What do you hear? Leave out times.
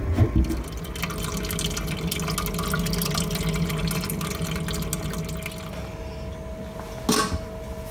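Wort recirculating in a BrewTools B80pro all-in-one brewing system, splashing and dripping from the recirculation pipe onto the mash's grain bed over a steady hum.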